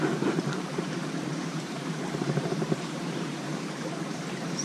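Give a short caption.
Small creek flowing steadily over shallows.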